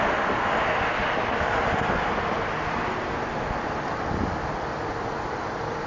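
Steady outdoor background noise of distant road traffic, with a faint held hum and no distinct events.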